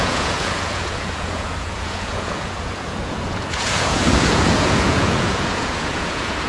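Small sea waves breaking and washing up on a sandy beach, as a steady surf noise with wind rumbling on the microphone. A wave swells louder about three and a half seconds in, then eases off.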